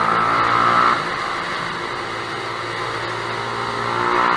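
2011 Yamaha YBR125's single-cylinder engine through a Lextek stubby aftermarket exhaust, ridden inside a road tunnel. Louder for the first second, it drops off suddenly, then builds again near the end.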